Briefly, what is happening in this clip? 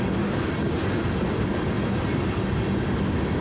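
Coal hopper cars of a unit freight train rolling past at close range: a steady rumble and clatter of steel wheels on rail, with faint steady high squealing tones above it.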